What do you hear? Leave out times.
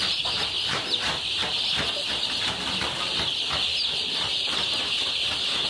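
A large flock of week-old chicks peeping all at once, a dense, continuous high-pitched chorus.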